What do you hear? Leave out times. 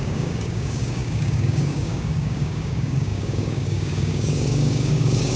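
A motor vehicle's engine running steadily, a low even rumble.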